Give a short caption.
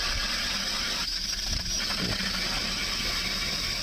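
DeWalt 20-volt cordless drill spinning a Clam ice auger into thick lake ice: a steady high motor whine with the scraping hiss of the cutting blades.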